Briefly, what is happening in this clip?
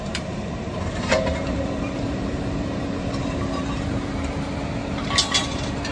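Hand file rasping back and forth over the steel of a hoe head on an anvil.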